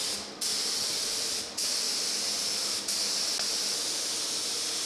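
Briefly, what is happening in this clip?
Compressed-air gravity-feed paint spray gun hissing as blue base coat goes onto a truck's splash apron, in many passes that each start and stop abruptly.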